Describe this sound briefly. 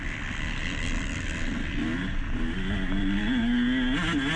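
Motocross bike's engine revving hard, its pitch rising and falling again and again as the rider opens and closes the throttle, heard close up from an onboard action camera.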